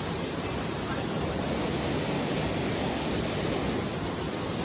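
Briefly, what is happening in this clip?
Heavy rain pouring down steadily, an even, unbroken wash of noise.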